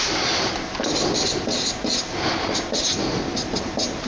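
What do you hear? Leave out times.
Marker pen writing on a whiteboard: faint, irregular short scratches and taps of the felt tip as figures are written.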